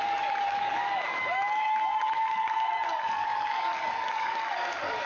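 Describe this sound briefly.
A basketball being dribbled on a hardwood gym floor amid voices and shouts from players and spectators.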